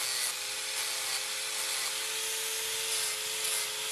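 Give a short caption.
Electric angle grinder with a pad disc running against a steel machete blade.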